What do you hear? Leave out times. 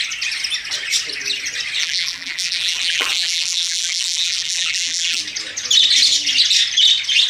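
Many caged birds chirping in a pet shop.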